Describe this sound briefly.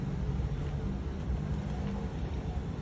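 Eggs and spices frying in oil on a large flat griddle (tawa), a steady sizzle over a low rumble.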